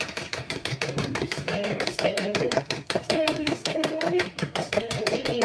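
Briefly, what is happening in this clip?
Eggs being beaten by hand in a plastic jug: a rapid, even clicking of the utensil striking the sides.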